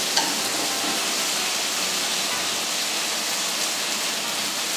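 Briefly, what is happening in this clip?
Bacon frying in a skillet: a steady sizzle, with a few light taps as the strips are turned with chopsticks.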